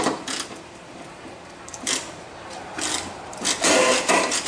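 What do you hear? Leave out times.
Ratchet with a long extension working a battery-tray bolt: scattered metal clicks.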